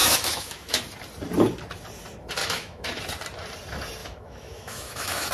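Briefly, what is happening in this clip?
A freshly sharpened VG10 kitchen knife slicing through a glossy paper sheet held in the hand: a series of hissing cuts and paper rustles.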